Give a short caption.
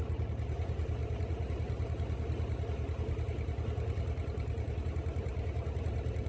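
Vintage John Deere two-cylinder tractor and the red pull-type combine it draws, engine and threshing machinery running steadily while cutting wheat.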